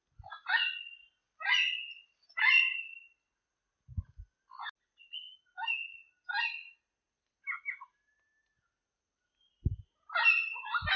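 Diademed amazon parrot calling: a string of short, harsh calls about one a second, then near the end a dense run of loud overlapping calls.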